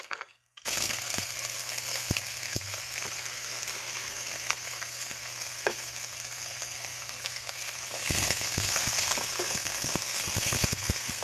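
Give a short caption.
Fiddler crabs frying in hot oil in a wok.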